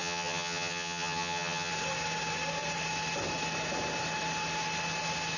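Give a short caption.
Sawmill band saw running steadily, cutting lengthwise through a camphor log as the carriage feeds it past the blade. It makes an even hum with steady whining tones above it and a high hiss.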